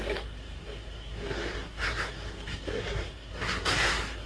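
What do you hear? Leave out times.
A person exercising on foam floor mats: short, irregular bursts of breath, and hands and bare feet rubbing and shifting on the mat as he kneels, plants a hand and sweeps a leg out.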